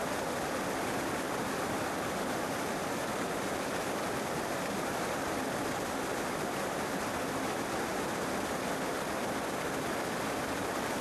Vernet Les Bains - Cascade des Anglais.
Minidisc recording from 2000.